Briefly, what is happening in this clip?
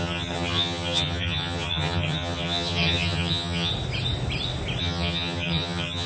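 Rural outdoor ambience.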